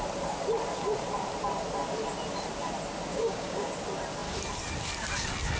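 A flock of waterfowl honking in flight: scattered short calls from many birds, with a low rumble building near the end.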